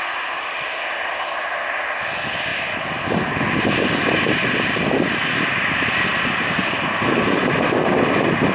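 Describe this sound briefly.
Airbus A320's twin CFM56 turbofan engines: a steady high whine at low thrust while the jet turns on the runway.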